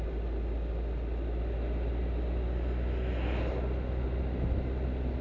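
Car driving along a road, heard through a bonnet-mounted camera: a steady low rumble of wind and road noise. About three and a half seconds in there is a brief whoosh as it passes close by a parked car.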